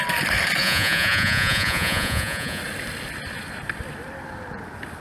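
Roller-ski wheels rolling fast on asphalt, with sharp clicks of the poles, building for about two seconds. The rolling noise then fades away as the skier leaves the asphalt for the grass in a deliberate emergency stop into the ditch.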